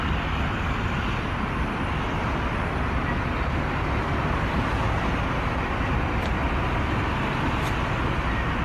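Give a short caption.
Road traffic: a steady, continuous rumble of cars passing on the street.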